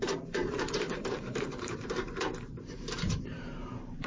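Hand Phillips screwdriver backing screws out of the sheet-metal fan housing: a run of small metallic clicks and scrapes, with a few sharper clicks near the start and again about two and a half seconds in.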